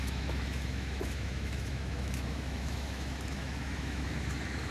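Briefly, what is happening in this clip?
Road traffic on wet roads: a steady low rumble.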